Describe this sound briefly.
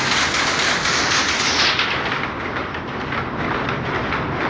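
A shed full of shuttle powerlooms weaving sarees, all running at once: a loud, dense, continuous mechanical clatter.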